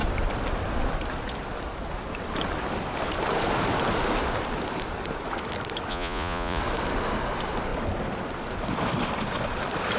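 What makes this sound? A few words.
ocean waves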